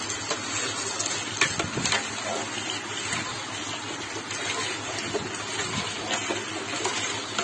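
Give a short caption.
Sugar syrup pouring in a thin steady stream into a large aluminium pot of burans (rhododendron) flower juice, splashing into the liquid, with a few light knocks of a metal cup against the pot.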